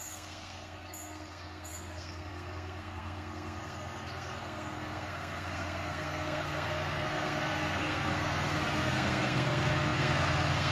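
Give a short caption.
Class 68 diesel-electric locomotive hauling passenger coaches.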